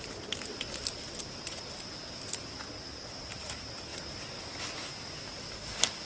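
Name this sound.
rooster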